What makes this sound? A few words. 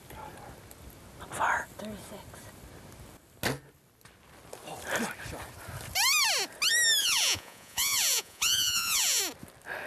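bow and voices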